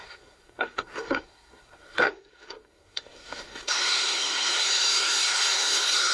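Knocks and clicks of a plunge saw being handled and set on its aluminium guide rail, with one sharp click, the loudest sound, near two seconds in. About three and a half seconds in, the plunge saw is running steadily, cutting a wooden wall panel along the rail.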